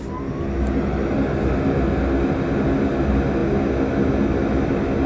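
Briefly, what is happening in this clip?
Solder smoke absorber (fume extractor fan) switched on with a click.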